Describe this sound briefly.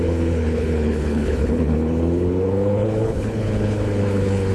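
Honda CBR1000RR Fireblade's inline-four engine under way, its pitch climbing and falling several times as the throttle is opened and eased.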